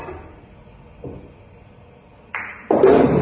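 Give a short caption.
A billiard shot: a sharp cue-on-ball knock, a couple of light ball clicks.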